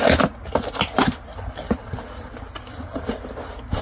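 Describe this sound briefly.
Cardboard shipping box being opened by hand: scattered scrapes, taps and tearing of packing tape and cardboard.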